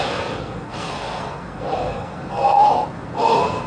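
A person taking a series of quick, forceful gulps of air, as in an air-gulping breathing exercise: about five gasps, each roughly half a second long, the later ones louder and with some voice in them.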